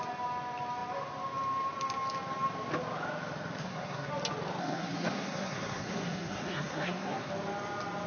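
A distant call carries through on long, held notes that waver slowly in pitch, like a siren. Close by, a plastic bread bag crinkles and crackles in short bursts as burger buns are handled.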